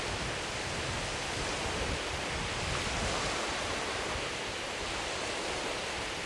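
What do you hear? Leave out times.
Steady seaside ambience: wind and the wash of the sea, with gusts rumbling on the microphone.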